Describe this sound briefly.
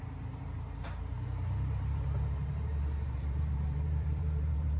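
Diesel railcar running, heard from inside the car: a steady low engine drone over track rumble.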